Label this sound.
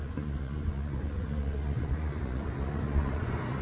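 thunder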